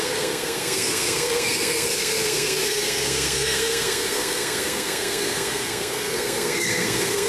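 Electric go-karts running on an indoor track: a steady electric motor whine over tyre and rolling noise. It grows slightly louder near the end as a pack of karts comes close.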